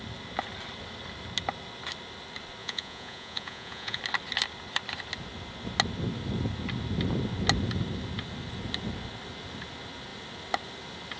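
Handling noise from a handheld camcorder: scattered sharp clicks and ticks over a faint steady hum, with a low rumble from about six to nine seconds in.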